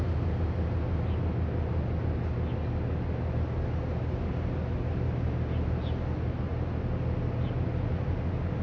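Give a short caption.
Low, steady engine drone from a large container ship passing close by.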